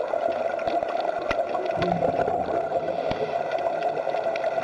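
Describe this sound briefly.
Underwater sound: a steady hum over water gurgling and bubbling, with a few brief low thuds and scattered sharp clicks.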